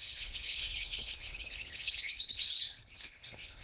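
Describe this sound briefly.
Many lovebirds chattering at once: a dense, continuous high-pitched twittering and squawking, with a few sharp clicks.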